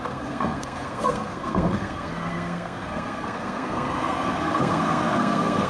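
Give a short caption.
Garbage truck, a Peterbilt 320 with a Wayne Curbtender body, running on a recycling route: its engine and hydraulics drone and swell as it works the curbside carts, with occasional sharp bangs.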